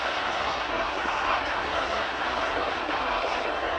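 Jet engines of a Boeing 737-800 airliner running, a loud, steady rush of engine noise.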